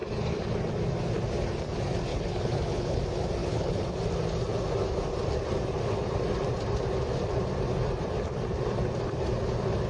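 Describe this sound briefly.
Chevrolet Corvette C6 Z06's 7.0-litre LS7 V8 running hard at high revs under track driving, heard from inside the cabin with wind and road noise, a steady loud drone.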